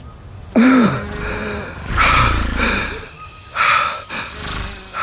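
A creature-like voice gives one sudden loud roaring cry about half a second in. It is followed by three heavy, rasping breaths spaced about a second and a half apart, over faint ambience.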